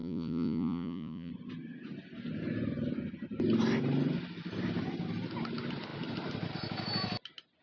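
A motor vehicle engine running steadily, loudest about three and a half seconds in, then cutting off suddenly near the end.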